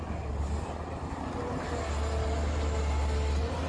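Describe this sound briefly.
Heavy diesel construction machinery running steadily with a low rumble.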